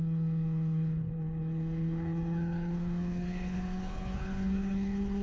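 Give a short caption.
Honda Accord's H22A inline-four engine pulling hard.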